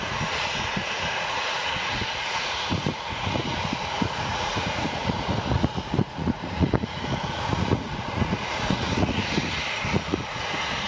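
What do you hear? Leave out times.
Boeing 737's CFM56 turbofan engines running at taxi power as the jet rolls past: a steady jet hiss with a thin high whine above it.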